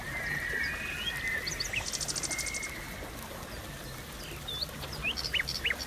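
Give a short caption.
Chicken and vegetables sizzling in a saç pan over a crackling wood fire, with scattered sharp pops, while birds chirp.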